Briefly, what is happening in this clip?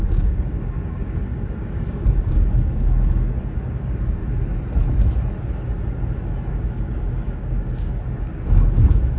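Road noise inside a moving car: a steady low engine and tyre rumble, with several louder swelling whooshes along the way.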